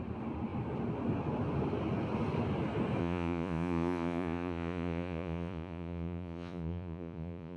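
Steady rumble of an Indian Railways express coach running out of the station, heard from its open door, with a WAP-7 electric locomotive passing close by on the adjacent track; the noise swells to its loudest about midway as the locomotive goes past.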